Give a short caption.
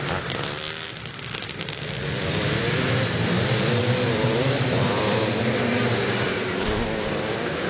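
Engines of a field of vintage twin-shock motocross bikes racing, many revving together, their pitch rising and falling.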